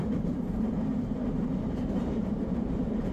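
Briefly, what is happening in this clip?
Nagoya Municipal Subway Higashiyama Line train running at speed on elevated track, heard from inside the front car. There is steady wheel-on-rail running noise, with a few faint clicks from the track.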